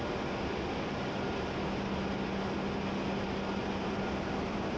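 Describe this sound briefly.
W7 series Shinkansen standing at the platform with its air-conditioning and equipment fans running: a steady whir and hiss with a low hum that drops out and comes back a few times.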